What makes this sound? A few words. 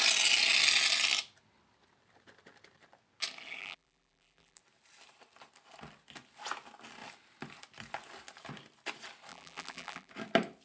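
aerosol can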